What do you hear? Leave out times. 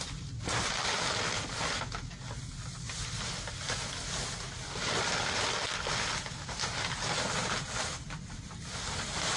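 Dry grass and weeds rustling and crackling as they are pulled up by hand and stuffed into a plastic bag, in irregular bursts.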